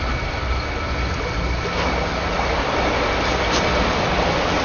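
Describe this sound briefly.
Calm seashore ambience.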